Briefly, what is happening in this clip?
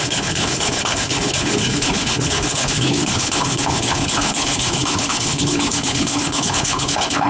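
Felt-tip marker scratching on paper in rapid back-and-forth strokes as a diamond is coloured in.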